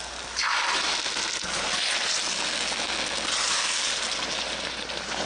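Tomato wedges and scrambled eggs sizzling in a hot wok: the frying starts suddenly just under a second in, swells and eases a couple of times, and dies down toward the end before cutting off.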